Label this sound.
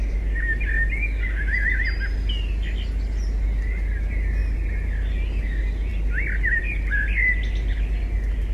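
songbird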